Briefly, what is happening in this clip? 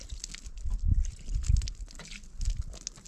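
Water pouring and pattering from a plastic watering can onto dry, freshly dug soil, with drips and trickles. Irregular low rumbling bumps come and go underneath.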